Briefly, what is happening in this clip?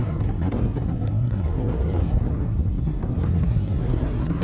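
Loud, steady wind buffeting the microphone of a motorcycle cruising at road speed, with the bike's engine and tyre noise blended into the rush.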